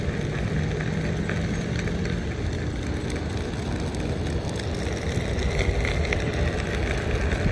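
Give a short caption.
Onewheel electric skateboard rolling on asphalt: a faint hub-motor whine that slowly rises and falls with speed over a steady low rumble of wind and tyre noise.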